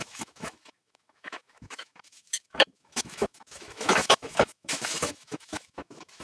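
Cardboard box being pulled open and its packaging handled: irregular rustling and scraping of cardboard and plastic, with short sharp knocks.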